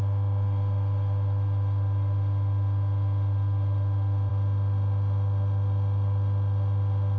Varžupio g., Akademija, Lithuania - Electrical substation hum
Dual contact microphone recording of electrical substation hum, captured through metal beams.